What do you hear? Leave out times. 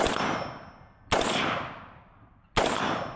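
Radical Firearms FR16 AR-15 rifle fired in slow, deliberate semi-automatic shots. There are eight sharp shots.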